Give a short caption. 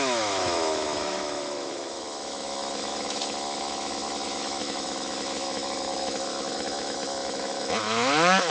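Chainsaw engine switching between full throttle and idle.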